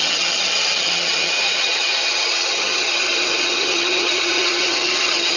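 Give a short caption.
Griot's Garage G15 15 mm long-throw orbital polisher running steadily on speed 4 while its foam pad works finishing sealant over a painted panel.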